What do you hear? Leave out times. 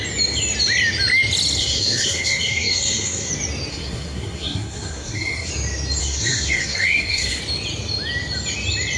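Many small birds chirping and calling in quick overlapping phrases over a steady low background hum.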